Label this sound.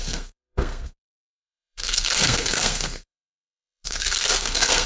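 card pack wrapper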